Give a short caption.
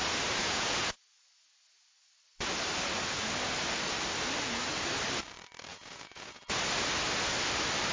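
Wideband FM hiss from an RTL-SDR software radio tuned between stations, with no signal captured.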